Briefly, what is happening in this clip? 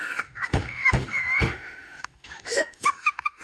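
A person's voice in short bursts, like laughing or exclamations, with several sharp knocks and thuds as the phone is handled.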